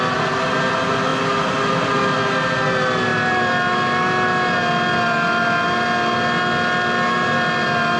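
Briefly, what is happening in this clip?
Small electric meat grinder running steadily, its motor whining while it grinds wild hog meat and maple bacon into sausage, the pitch shifting slightly a few times.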